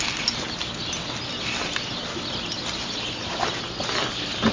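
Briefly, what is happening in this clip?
Outdoor ambience of birds chirping over a steady hiss of background noise, with a few light ticks.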